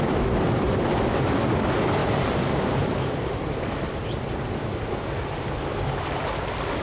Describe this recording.
Sound of the waves, Chicken sounds, Zoom H2n MS+XY